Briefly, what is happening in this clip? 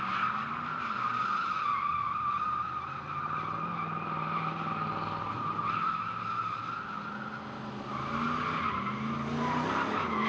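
Compact pickup truck drifting: the tyres squeal in long stretches of steady high screech while the engine revs rise and fall underneath.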